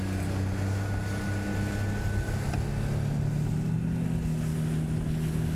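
Motorboat engine running steadily, its hum stepping up slightly in pitch twice, over a steady hiss of wind and water.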